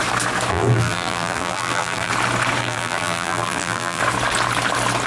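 Whole snappers frying in hot oil in a non-stick pan: the oil sizzles steadily, with many small pops and crackles.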